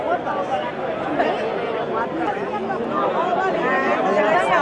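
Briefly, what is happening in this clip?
Crowd chatter.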